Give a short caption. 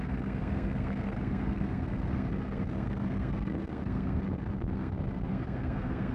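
Propeller aircraft engine droning steadily in flight, with a constant low hum under loud rushing wind, recorded aboard an aircraft.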